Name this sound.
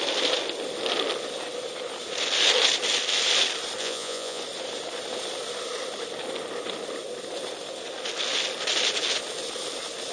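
skis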